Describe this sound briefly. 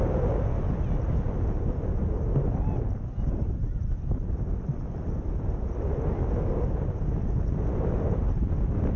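Wind rushing and buffeting over an action camera's microphone in flight under a tandem paraglider, a loud, steady low roar.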